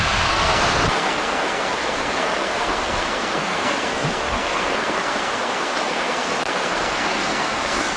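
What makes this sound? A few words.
stream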